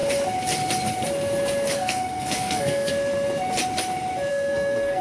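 Level crossing warning alarm sounding a steady two-tone alternation, low and high tones each held just under a second, while a passing train's wheels click in pairs over the rail joints. The wheel clicks stop about four seconds in as the last car clears the crossing; the alarm keeps sounding.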